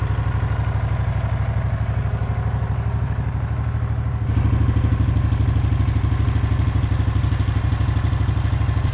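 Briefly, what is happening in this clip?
Husqvarna Rider 1200 riding mower's engine idling steadily.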